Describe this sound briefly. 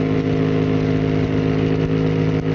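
Small electric motor running at a steady high speed after being turned up. It gives an even, loud hum of several stacked pitches as it shakes a rod and rubber diaphragm that bounce plastic balls around a tube.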